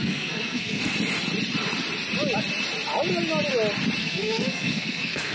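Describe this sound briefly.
People's voices talking over a steady high hiss and a low rumble.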